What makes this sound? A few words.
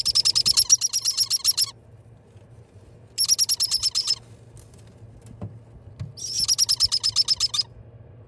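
parrot chick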